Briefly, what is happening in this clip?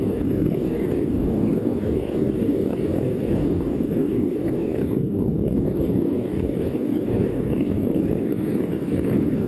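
Wind buffeting the microphone of a pole-mounted camera during a tandem paraglider flight, a loud, steady low rush.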